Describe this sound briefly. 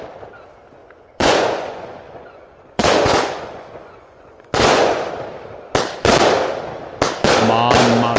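Allevi 48-shot, 20 mm pressed-shell firework cake ("Salici al tramonto") firing shot after shot.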